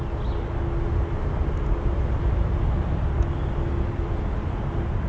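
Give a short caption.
Airbus A350-900's Rolls-Royce Trent XWB turbofans running at taxi power, a steady low rumble with a faint constant hum.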